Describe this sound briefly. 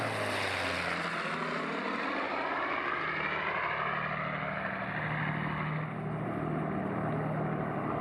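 The four Rolls-Royce Merlin V12 engines of an Avro Lancaster B1 bomber flying past overhead.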